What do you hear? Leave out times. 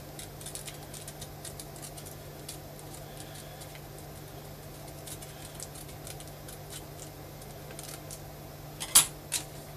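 Small scissors snipping through a printed paper template, with paper rustling, over a steady low hum.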